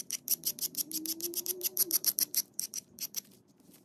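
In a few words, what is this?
metal file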